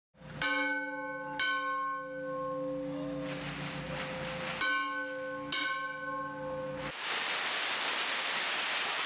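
A bell struck four times in two pairs, each strike ringing on with a bright metallic tone, the ringing stopping suddenly about six and a half seconds in. A steady, loud hiss of noise follows.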